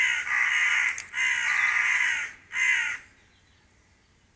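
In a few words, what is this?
crow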